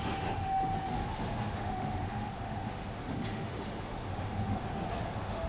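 Interior running noise of a moving electric commuter train: a steady rumble of wheels on rails with a faint wavering whine and a few light clicks.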